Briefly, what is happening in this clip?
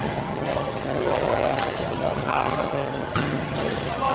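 Basketball game in a large hall: the ball bouncing on the court, with players' voices calling out.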